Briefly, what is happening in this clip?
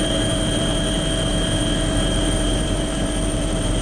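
Helicopter in flight, heard from on board: a steady engine and rotor noise with a high turbine whine.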